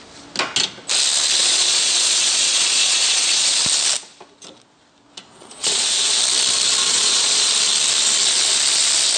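Cordless electric ratchet running in two bursts of about three seconds each, spinning out 17 mm bolts on a rear brake caliper that were already broken loose by hand. A few clicks of the socket going onto the bolt come before the first run.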